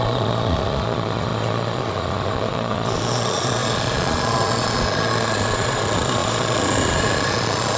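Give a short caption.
Bench grinder motor running steadily while a pocket knife blade is held against the spinning abrasive wheel, giving a high grinding hiss as the edge is finished after a chip was ground out.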